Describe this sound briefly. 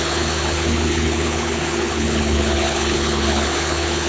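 Vintage Hoover canister vacuum cleaner running steadily, a constant motor hum with a hiss of suction, while its floor tool is pushed back and forth over carpet.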